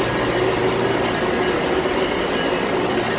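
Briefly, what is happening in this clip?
Steady machinery drone in a ship's engine room: electric motors and pumps running, with a constant hum and a few steady tones over an even rush of noise. A deeper hum swells in and out a few times.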